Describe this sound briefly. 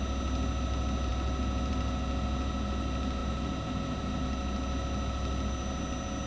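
Steady drone of a helicopter's engine and rotors heard from on board, with several constant whining tones over a low rumble.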